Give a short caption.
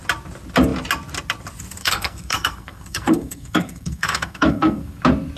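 Ratchet clicking in quick strokes as the 10 mm transmission pan bolts are turned out.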